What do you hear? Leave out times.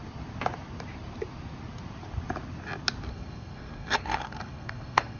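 Ring-pull lid of a food can being pulled open by hand: a few small clicks as the tab is worked.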